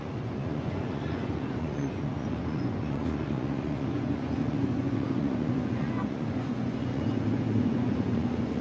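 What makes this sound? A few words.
traffic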